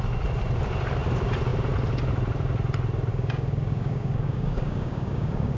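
Motorcycle engine running steadily while riding a rough dirt trail, with a few sharp clicks and rattles mixed in.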